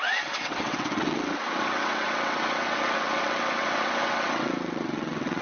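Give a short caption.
Small gasoline generator engine with a homemade solenoid automatic choke, electric-started.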